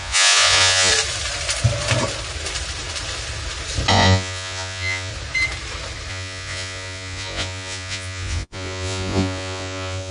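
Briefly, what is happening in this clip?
A slotted nylon spatula stirs and scrapes curry in a nonstick frying pan.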